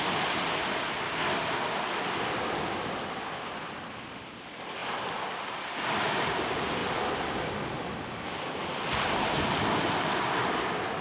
sound of the waves
Zoom H2n MS+XY +Sptial Audio